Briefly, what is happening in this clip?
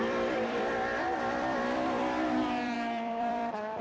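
Rally cars running hard through a tight hairpin one after another, engine notes climbing and dropping repeatedly with gear changes as each brakes, turns and accelerates away. The sound falls back briefly between cars.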